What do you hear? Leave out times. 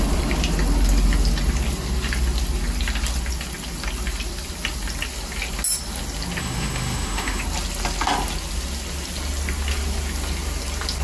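Oil sizzling and crackling steadily around ramen-noodle-crusted chicken tenders shallow-frying in a nonstick pan.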